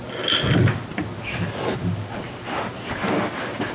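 Wooden toy trains pushed by hand along wooden railway track: the wheels roll and clack over the track, with a firmer knock under a second in and lighter irregular clatter after.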